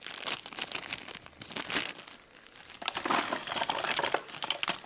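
Small plastic zip bag of plastic game miniatures crinkling as it is handled, with a lull about halfway through; the crinkling and light clicks pick up again as the cardboard tiles in the box are handled.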